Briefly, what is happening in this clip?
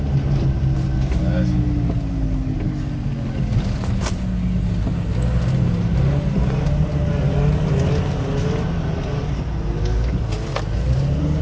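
Car engine and road noise heard from inside the cabin while driving, the engine note rising and falling as the car speeds up and slows.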